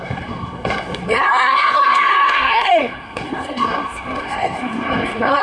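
A softball bat hitting a pitched ball with one sharp crack about half a second in, followed by a long, high shout from the spectators that falls off at the end.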